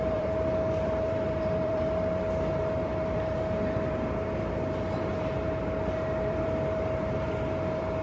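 Cooling fan of a 100 W LED spot moving-head light running with a steady hiss and a constant mid-pitched whine.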